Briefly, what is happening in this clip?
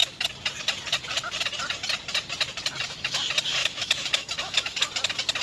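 Little egret chicks begging in the nest.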